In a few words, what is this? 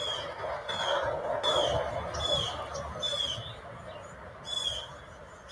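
songbird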